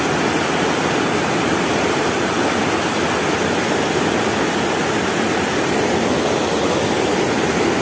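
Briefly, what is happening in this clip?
Fast, muddy river water rushing over rocks, a steady, unchanging rush of water.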